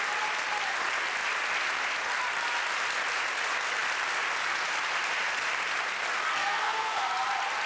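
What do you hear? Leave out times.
Theatre audience applauding steadily, with a few faint calls rising above the clapping.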